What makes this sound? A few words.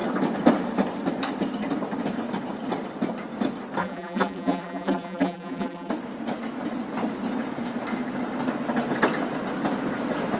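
footsteps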